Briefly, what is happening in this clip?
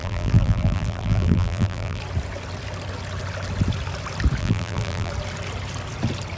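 Small stream running and trickling over rocks, a steady, even water sound.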